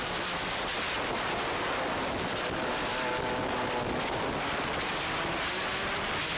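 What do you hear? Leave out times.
Rotax DD2 kart's 125 cc two-stroke engine running on track, its pitch rising and falling again and again as it speeds up and slows, under heavy wind noise on the microphone.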